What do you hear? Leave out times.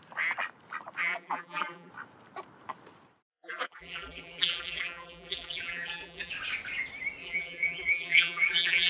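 A run of animal calls.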